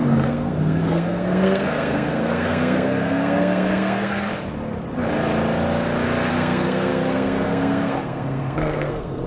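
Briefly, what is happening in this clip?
Ford Mustang GT's 4.6-litre V8 under hard acceleration, the exhaust note climbing in pitch through the revs and dropping back at each shift, about seven pulls in a row.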